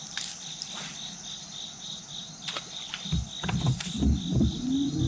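Insects chirping in a steady, even rhythm of about three pulses a second, over a constant high insect buzz. From about halfway in, low, uneven rumbles and a hum that rises and then falls join in.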